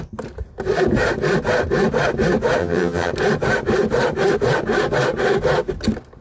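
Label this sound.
handsaw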